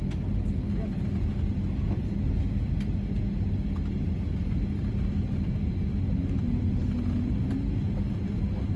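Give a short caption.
Cabin noise in the aft cabin of a Boeing 757-300 taxiing: a steady low rumble from the engines at taxi power, with a constant hum.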